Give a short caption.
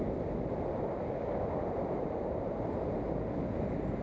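Motorcycle riding at road speed: a steady rush of wind and road noise on the action camera's microphone, with no pauses or changes.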